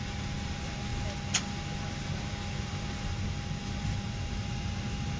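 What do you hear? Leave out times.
Airliner cabin noise.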